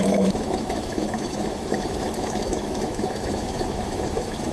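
Water running from a tap into a plastic watering can as it fills: a faint, steady rush.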